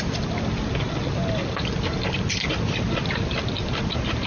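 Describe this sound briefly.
Close-up chewing and soft wet mouth clicks of a person eating chow mein noodles and chicken, scattered irregular clicks throughout.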